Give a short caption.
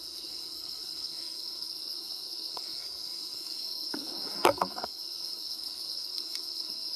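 Chorus of night insects such as crickets, trilling steadily at a high pitch over a lower steady hum.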